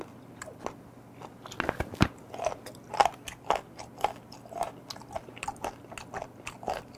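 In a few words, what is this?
chewing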